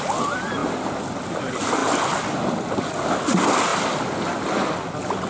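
Small lake waves lapping at the shore, swelling every couple of seconds, with one brief louder splash about three seconds in. Wind buffets the microphone.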